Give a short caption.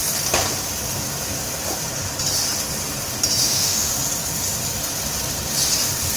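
Mixed vegetables and freshly added cooked rice sizzling in a large metal kadai while a spatula stirs and turns them.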